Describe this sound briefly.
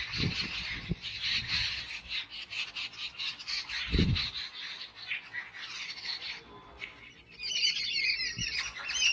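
A flock of jungle babblers calling together in harsh, squeaky chatter, with several birds overlapping.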